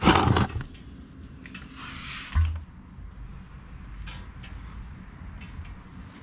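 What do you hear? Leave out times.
A few sharp knocks and clinks of handling.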